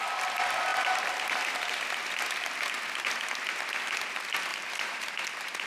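Audience applauding, a dense patter of many hands with sharp single claps standing out.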